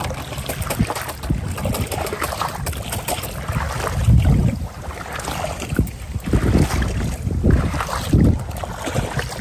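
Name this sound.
water splashing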